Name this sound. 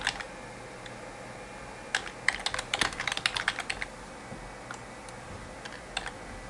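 keyboard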